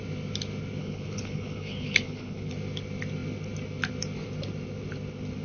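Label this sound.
egg slicer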